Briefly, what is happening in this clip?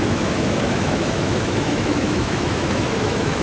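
Steady, even hiss of a large airport terminal hall's air-handling and room ambience, with faint, scattered traces of distant voices.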